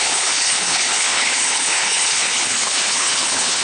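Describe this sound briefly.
Hypertherm MaxPro200 plasma torch cutting 25 mm Hardox steel plate at 200 amps. The plasma arc and its air jet make a loud, steady hiss, with a thin high whine on top.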